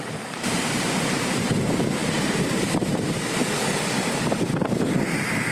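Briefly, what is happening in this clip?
Ocean surf breaking, with wind gusting across the microphone.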